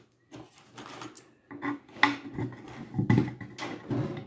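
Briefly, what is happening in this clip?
Irregular clicks and knocks of wooden dowels being pushed into the drilled edge of a pine bookcase side panel, with the board knocking and shifting on the tabletop.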